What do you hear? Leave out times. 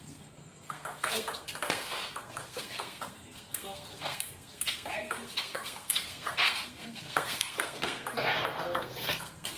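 Table tennis rally in doubles play: the ball clicking off the paddles and bouncing on the table, with many sharp clicks in quick succession.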